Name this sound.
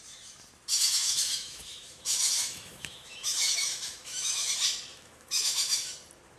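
parrot chick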